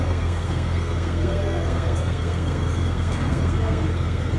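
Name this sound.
traffic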